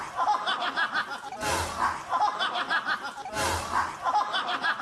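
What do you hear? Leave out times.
Many people laughing together.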